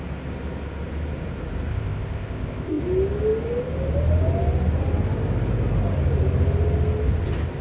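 Inside a New Flyer XD60 articulated diesel bus as it gathers speed: the drivetrain rumble grows louder, and a whine climbs in pitch for a couple of seconds, then holds at a steadier, lower note. A short click comes near the end.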